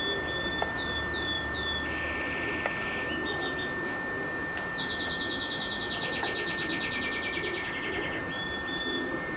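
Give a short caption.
Garden birds: songbirds chirping and trilling, with a fast trill in the latter half.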